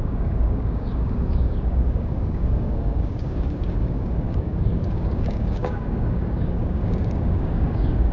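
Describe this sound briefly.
Steady city street traffic with cars passing, heard from a moving bicycle, with a low wind rumble on the microphone.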